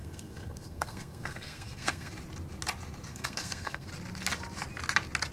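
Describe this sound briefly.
Paper sheets rustling, with scattered light clicks and taps, as the kit's instruction sheets are handled on a tabletop.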